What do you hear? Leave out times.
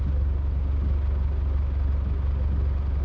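Car engine idling, heard as a steady low hum.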